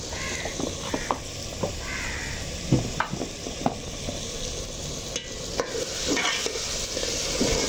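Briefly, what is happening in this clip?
Potato-and-chicken curry sizzling in a steel pot over a wood fire in a clay chulha, a steady hiss with scattered clinks and knocks of steel utensils and plates.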